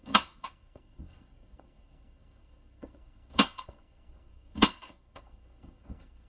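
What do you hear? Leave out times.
A kitchen knife chopping celery on a cutting board.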